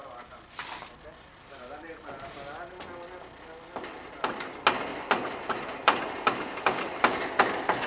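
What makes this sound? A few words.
metal knocking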